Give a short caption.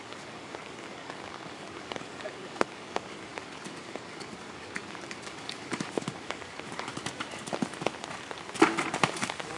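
Steady rain falling on an umbrella.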